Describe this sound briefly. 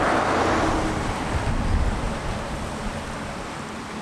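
A pickup truck drives past close by.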